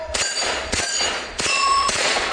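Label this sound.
pistol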